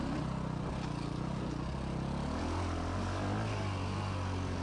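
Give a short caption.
A KTM enduro dirt bike's engine running and being revved as it rides along a rough trail, its pitch rising and falling with the throttle, with wind noise on the helmet-mounted microphone.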